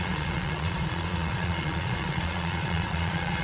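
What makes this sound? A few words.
bandsaw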